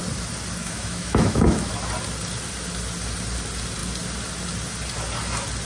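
Chopped onion, tomato and green pepper sizzling steadily in a frying pan over a gas flame. Two sharp knocks come about one and a half seconds in, as a plate is set down on the counter.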